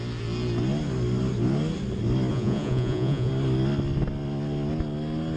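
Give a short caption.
Small dirt bike's engine revving hard under the rider, its pitch climbing and dropping again and again as the throttle opens and closes during racing.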